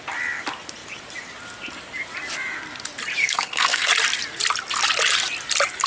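Wet masala paste being scraped by hand out of a stone wet-grinder and rinsed out with water: wet slapping, sloshing and splattering in the stone's well, growing louder and busier about three seconds in.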